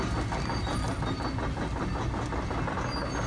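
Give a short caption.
Tracked excavator's diesel engine running steadily as it travels, its steel tracks clanking with sharp squeaks now and then, while a felled tree trunk held in its grapple drags and scrapes through the dirt.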